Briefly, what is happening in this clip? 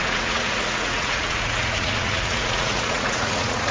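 Orion VII city bus stuck on a snowy hill, its engine running steadily under a hiss of tyres in snow and slush.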